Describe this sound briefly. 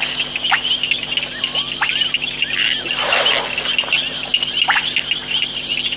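Night chorus of frogs and insects at a waterhole: a steady high-pitched trilling throughout, with scattered short calls that fall in pitch.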